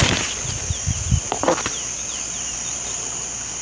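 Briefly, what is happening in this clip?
A steady, high-pitched drone of insects runs throughout.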